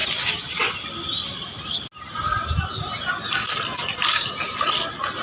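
Outdoor background with small birds chirping and scattered clicks and scuffs; the sound drops out for a moment about one and a half seconds in.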